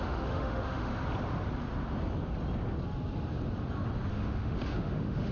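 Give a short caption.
Hong Kong double-deck tram running along the street track: a steady rumble of wheels and motor, with wind buffeting the microphone.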